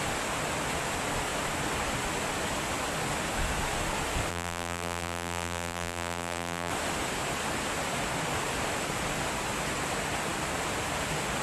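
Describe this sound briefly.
Steady rushing of a shallow stream running over rocks, an even hiss-like wash that stays level throughout.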